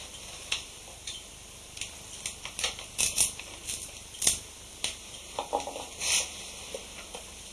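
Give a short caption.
A wet split-root strand being pulled through and stitched around the coils of a split-pine basket, giving scattered small crackles, creaks and rustles of the wood strips rubbing against each other.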